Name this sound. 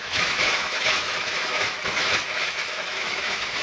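paper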